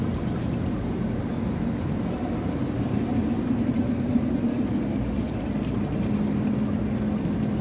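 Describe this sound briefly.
Small fountain jets splashing and trickling into a shallow pool, over a steady hum of background traffic and city noise.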